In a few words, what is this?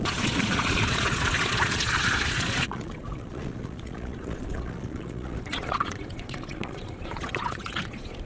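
water splashing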